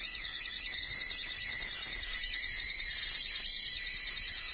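Running high-voltage coil rig powered through an inverter: a steady high-pitched electrical whine over a constant hiss and buzz.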